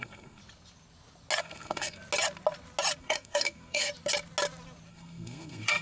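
A metal spoon clinking against a china plate about ten times in quick succession as chopped spring onions are scraped off it into a bowl of soup. About five and a half seconds in there is one louder clink as the plate is set down on other plates.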